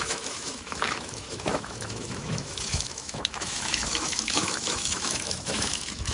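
Water from a garden hose spraying and splashing onto a pickup truck's body and wheel, a steady hiss with a few faint ticks.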